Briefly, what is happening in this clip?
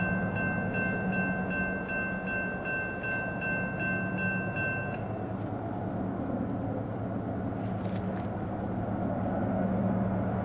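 Diesel locomotives of a CSX double-stack intermodal freight train running toward the listener.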